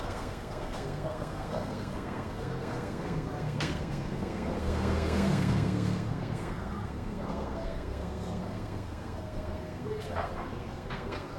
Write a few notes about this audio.
walking down the small streets